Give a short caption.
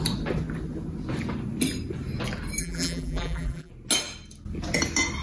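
Cutlery clinking and scraping against a plate in irregular taps through a meal, with a few louder clinks.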